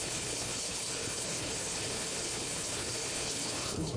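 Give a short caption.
Water running steadily from a kitchen faucet into the sink.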